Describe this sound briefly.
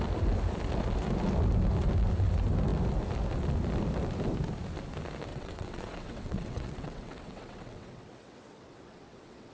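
Thunderstorm: heavy rain with rolling thunder that swells several times.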